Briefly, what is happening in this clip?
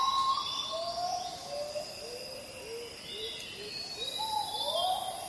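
Recording of a hybrid gibbon, a cross of the Bornean white-bearded gibbon and Müller's gibbon, singing its call, faint and distant.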